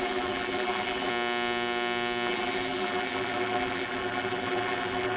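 AC TIG welding arc on aluminum, a steady electric buzz that holds even while the bead is laid.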